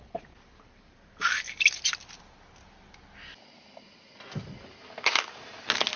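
A car tyre rolling over objects on asphalt: a cluster of crackling and crunching about one and a half seconds in as it presses on a gel-filled squishy toy, then, after a cut, a clatter as a smartphone topples onto the road and a run of sharp crunching and cracking as the tyre rolls onto it.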